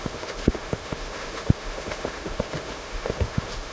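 Scattered light taps and clicks over a faint background, with one sharper knock under a second in and another about a second later.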